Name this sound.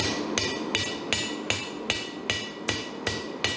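hammer and anvil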